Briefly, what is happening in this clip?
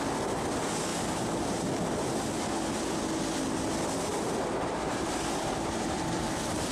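Motorboat engine running steadily at speed under a dense rush of wind and churned water.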